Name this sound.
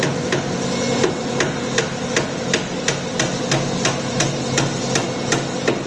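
hammer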